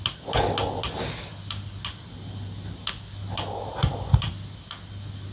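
Repeated irregular clicks of the small push button for the battery-capacity LEDs on a Parkside X20V lithium battery's circuit board, pressed about a dozen times with some handling noise between. The button is suspected of causing the LEDs to light only some of the time.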